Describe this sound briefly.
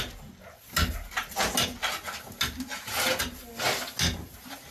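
Hand tools working wet cement.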